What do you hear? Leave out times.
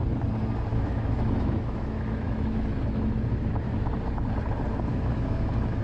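Motorcycle engine running at a steady speed while riding, with wind noise on the microphone.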